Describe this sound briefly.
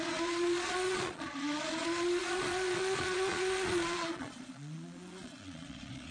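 Toyota JZ-series straight-six held at high revs through a burnout, over the steady hiss of screeching tyres; the revs sag and recover a few times.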